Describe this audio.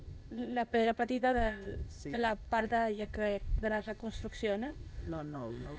Soundscapes > Urban
Conversation in Sukhothai, Thailand (March 4, 2019)
Casual conversation recorded in Sukhothai, Thailand. Features natural speech, subtle laughter, and faint street ambiance.